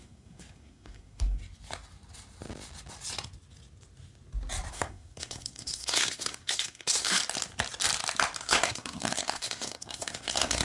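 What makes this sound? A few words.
booster pack wrapper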